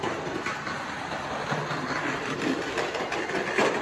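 Busy metro station concourse din: a steady rumbling noise, with two sharp knocks close together near the end.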